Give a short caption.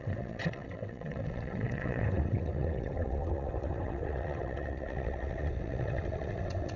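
Underwater sound on a scuba dive: a steady low rumble and watery hiss, with a few scattered clicks.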